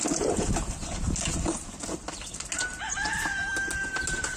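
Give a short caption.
Flat-coated retriever puppies scuffling and knocking about on paving stones in play.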